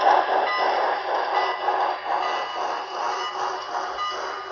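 HO-scale model passenger train running on the track, with a rhythmic chuffing from the Broadway Limited 2-6-6-4 steam locomotive's onboard sound system mixed with the cars rolling over the rails. It grows gradually fainter as the train moves away.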